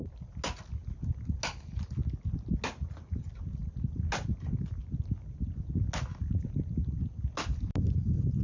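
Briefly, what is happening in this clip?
Machete strikes on wood.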